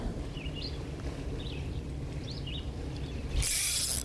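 Spinning reel being cranked, a low steady whirr, with a few faint high chirps above it. Near the end comes a sudden loud rush of noise as the rod is swept back to set the hook on a fish.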